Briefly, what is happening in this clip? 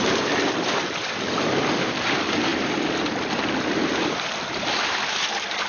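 Wind noise on the microphone over waves washing and splashing along the hull of a boat at sea, coming in surges.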